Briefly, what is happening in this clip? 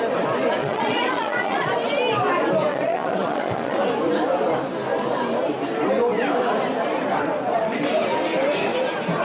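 Crowd of spectators chattering: many voices talking over one another at a steady level, no single voice standing out.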